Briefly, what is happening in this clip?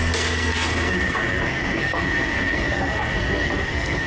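Escalator running, with the camera on it.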